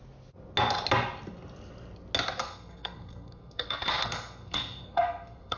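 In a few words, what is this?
cutlery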